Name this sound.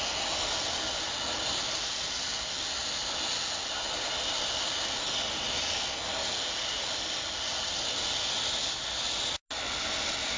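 foundry equipment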